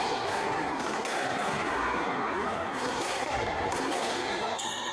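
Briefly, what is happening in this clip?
Squash rally: the ball cracking off the rackets and thudding against the court walls in quick irregular hits, with shoes squeaking on the wooden court floor.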